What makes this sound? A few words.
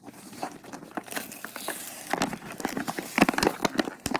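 plastic packaging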